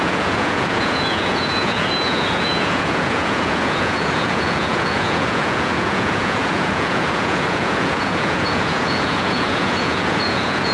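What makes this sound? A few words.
ambient noise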